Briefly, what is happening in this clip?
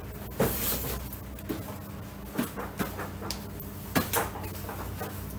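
Handling noises: scattered short clicks and knocks, about a dozen, irregularly spaced, as a small object is worked with the hands at a table, over a faint steady hum.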